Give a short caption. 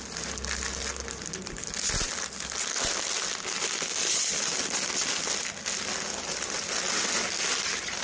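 Plastic packaging crinkling and rustling as hands handle and open a plastic-wrapped saree parcel, in uneven swells.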